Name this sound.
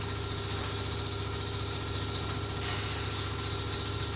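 power tool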